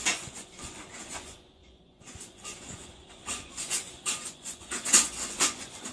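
Horizontal window blind slats clicking and rattling in short, irregular bursts as a cat pokes at them and pushes them apart, the sharpest clicks a little over four and a half seconds in.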